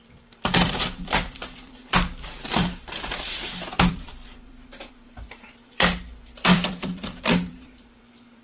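A string of sharp, irregular taps and clacks of objects handled on a tabletop, with a short rustle about three seconds in. There is a faint steady hum underneath.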